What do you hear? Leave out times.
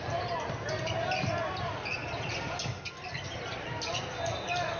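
A basketball bouncing on a hardwood gym floor, with the chatter of players and spectators echoing through a large hall.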